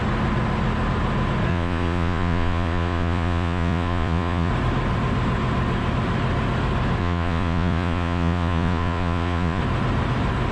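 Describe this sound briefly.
Large multi-cylinder marine diesel engine running in a ship's engine room: a loud, steady din with a steady high whine over it.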